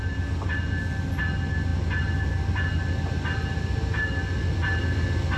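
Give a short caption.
Amtrak GE P42DC Genesis diesel locomotive arriving slowly and passing close by.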